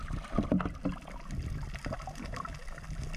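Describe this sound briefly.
Water sloshing and gurgling around a camera held underwater, with a muffled, uneven rushing as it moves through the water near the surface.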